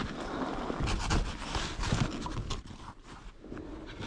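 Cross-country skis scraping and sliding on snow, with scattered sharper scrapes, louder for the first couple of seconds and then quieter.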